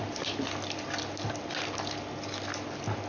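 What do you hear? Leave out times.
A spatula stirring thick chicken and tomato stew with fresh herbs in a multicooker bowl: irregular clicks and scrapes against the bowl over a faint steady hum.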